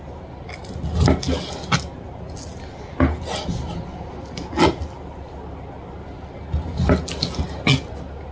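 Kitchen knife cutting raw chicken breast into cubes on a plastic cutting board: sharp, uneven knocks of the blade on the board, about seven of them, roughly a second apart.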